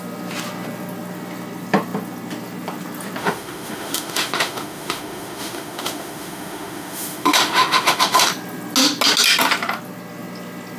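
Small plastic fish-food container handled and shaken over the tank. A few light clicks come first, then two bursts of quick rattling in the second half as food is shaken out.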